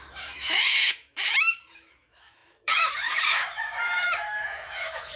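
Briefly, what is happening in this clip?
Chickens clucking and roosters crowing, call after call.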